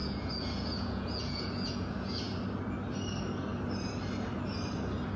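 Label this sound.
bird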